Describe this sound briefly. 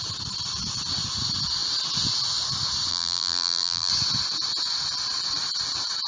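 Ghost Radio app's radio-style static: a steady hiss with a high whine on top and an uneven low rumble underneath.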